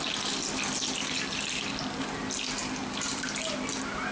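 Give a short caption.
Thin stream of water pouring steadily from a kettle onto a plate inside a stainless steel pot, splashing as the pot fills.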